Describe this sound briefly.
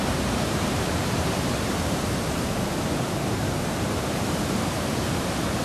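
Mountain stream cascading over boulders in a small waterfall: a steady, loud rush of water.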